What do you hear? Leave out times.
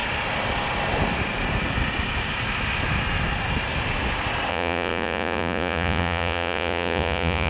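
Diesel engines of a heavy wrecker and a Volvo semi tractor running steadily under load during a winch-out, as the tractor is pulled and lifted back over a curb, with wind rushing on the microphone.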